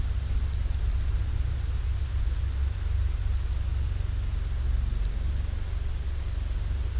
aubignan, greenhouse with activated water sprinkler
Inside another green house. Here with activated water sprinkler. The sound of the sprayed water in the long plastic folio tube.
international topographic field recordings, ambiences and scapes